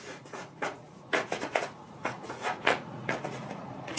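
Hands arranging pieces of makrout dough on a metal baking tray: an irregular run of short taps and knocks, the loudest just before the three-second mark.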